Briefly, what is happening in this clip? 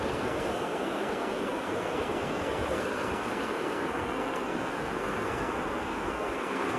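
Whitewater river rapid rushing steadily, an unbroken wash of tumbling water.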